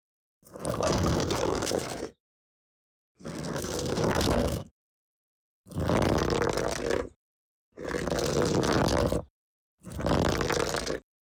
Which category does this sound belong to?
Sound effects > Other